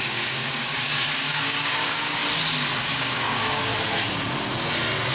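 Dirt-track stock car engines running loudly, several at once, their pitches rising and falling as the cars accelerate and back off around the oval.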